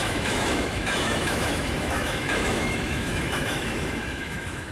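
Freight train wagons rolling past on the rails, their wheels clacking over the rail joints with a thin wheel squeal above the rumble. The sound fades near the end as the last wagons go by.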